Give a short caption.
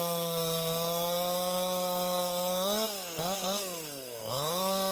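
A new G372XP two-stroke chainsaw cutting a log at full throttle.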